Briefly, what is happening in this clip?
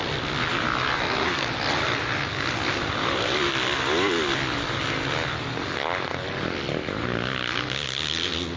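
Motocross bikes racing, their engines revving up and easing off, the pitch rising and falling again and again as riders work the throttle over jumps and through corners.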